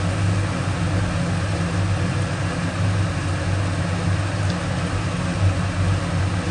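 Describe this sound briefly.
Kitchen exhaust fan running over the stove: a steady electric hum with an even hiss.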